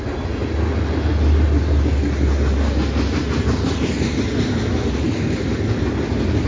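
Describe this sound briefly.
Freight cars of a BNSF manifest train, covered hoppers and tank cars, rolling past at track speed: a steady rumble of steel wheels on rail, with rapid clickety-clack as the trucks cross rail joints.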